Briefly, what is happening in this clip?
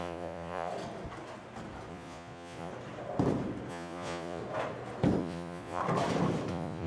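Bowling alley noise: bowling balls and pins knocking and crashing on the lanes several times, each crash ringing on in the large hall.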